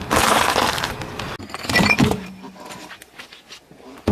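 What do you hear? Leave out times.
A car tyre rolling slowly over objects and crushing them one after another: a balloon, tomatoes and hollow plastic toy ice-cream cones. The sound comes as a run of separate loud cracking and crunching bursts with short gaps between.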